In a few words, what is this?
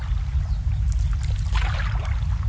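water lapping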